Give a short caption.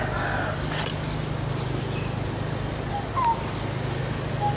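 A rooster crowing, over a steady low hum.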